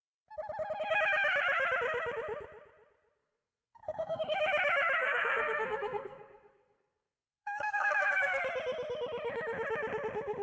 Comic Ghost Voice
Believe it or not, only an echo filter was used... Don't know why my body makes such noises ehe.
boo, rpg, voice, comic, sweet, ghost